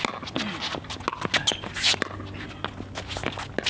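Pickleball rally: paddles popping the plastic ball back and forth in a quick exchange at the net, a sharp click every half second to a second. Sneakers scuff and squeak on the hard court between shots.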